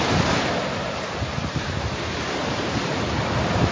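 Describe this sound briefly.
Small waves breaking and washing up a sandy beach.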